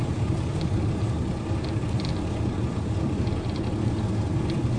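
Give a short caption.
KiHa 40 series diesel railcar running, its diesel engine droning steadily over a low rumble, with faint scattered clicks.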